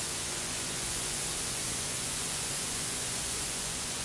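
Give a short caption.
Steady VHS tape hiss with a faint low hum and no programme sound: a blank stretch of the recording between an advert and the film.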